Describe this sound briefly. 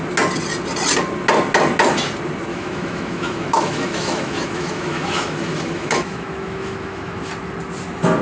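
Metal ladle knocking and scraping against a large kadai (wok) while stirring a thick chicken gravy: irregular sharp clanks.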